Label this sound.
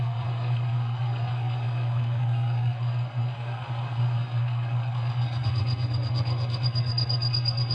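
lathe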